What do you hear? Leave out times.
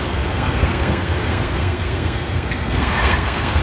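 Intermodal freight train's cars, loaded with trailers and containers, rolling past: a steady deep rumble of steel wheels on the rails, with a few faint clicks.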